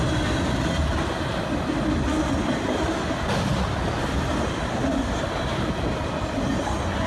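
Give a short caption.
Freight train of autorack cars rolling past: a steady rumble of steel wheels on rail.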